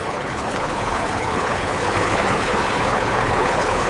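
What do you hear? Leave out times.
Semi-trailer lorries and other heavy road vehicles driving past, diesel engines running amid traffic noise.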